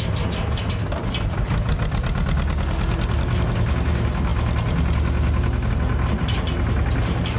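SAME tractor's diesel engine running steadily under way, heard from the towed trailer, with a rapid clatter of the trailer jolting over rough gravel.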